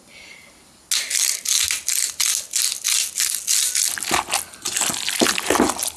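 After about a second of near silence, a hand pepper mill grinds in quick, crunchy, regular turns. Then a wooden spoon stirs the wet kimchi and tofu mixture in a stainless steel bowl, with knocks against the metal.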